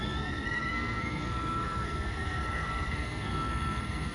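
LYNX Blue Line Siemens S70 light rail vehicle accelerating: its traction motors give an electric whine whose tones climb slowly in pitch, over a low rumble, with a steady high tone beneath. Short bursts of hiss come near the end.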